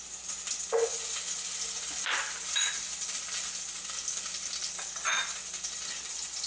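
Butter sizzling as it melts in a hot enamel pot. A spoon and ladle scrape and clink against the pot a few times.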